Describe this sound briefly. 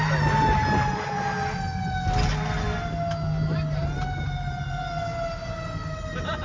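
A fire truck's Federal Q mechanical siren, heard from inside the cab, winding down with its wail falling slowly in pitch.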